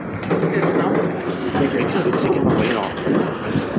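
Indistinct voices of several people talking in the background.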